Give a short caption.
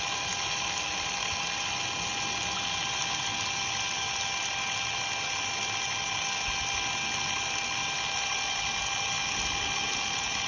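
Ryobi cordless impact driver running free with a steady high-pitched motor whine while water sprays over it and its uncovered battery board, the spray making a constant hiss.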